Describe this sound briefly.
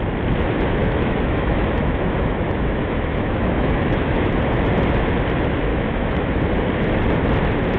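Wind rushing over the microphone of an RC glider's onboard camera in flight: a loud, steady airflow rush that swells louder a few times as the model turns and changes speed.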